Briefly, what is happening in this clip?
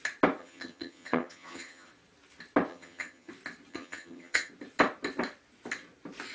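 Metal spoon stirring a thick baking-soda-and-liquid-soap paste in a ceramic bowl, clinking against the bowl in irregular knocks.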